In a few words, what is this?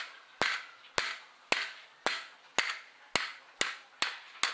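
hammer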